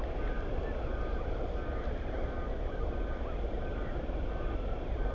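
A regular series of short, flat-pitched beeps, about two a second, over a steady low rumble.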